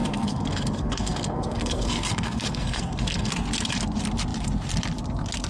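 Wrapper of a Hershey's chocolate bar crinkling and crackling as it is peeled open by hand, many small irregular crackles over a steady low rumble.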